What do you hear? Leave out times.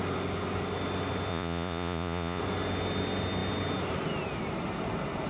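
Honda Step WGN e:HEV (i-MMD) hybrid drivetrain heard from the engine bay. The electric drive motor's whine rises as the van pulls away.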